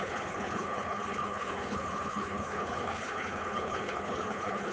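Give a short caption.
Yamamoto Electric KITCHEN PRO FP31 food processor's motor starting up and running steadily with a whine, spinning its citrus-juicer reamer.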